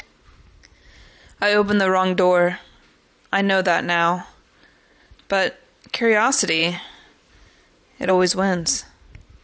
Speech > Solo speech
“Wrong Door” (suspense / thriller / supernatural)
Suggests a dangerous choice with unknown consequences—great for horror games or escape-room vibes.
suspense, thriller, forbidden, Script